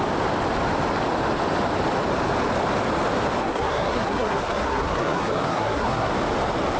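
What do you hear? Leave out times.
Fast mountain stream rushing over rocks in loud, steady whitewater close by.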